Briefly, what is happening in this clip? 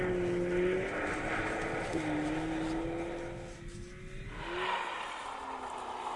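Audi S3's turbocharged 2.0-litre four-cylinder engine revving up and down as the car slides on a snow-covered track, with a rush of tyre and snow noise.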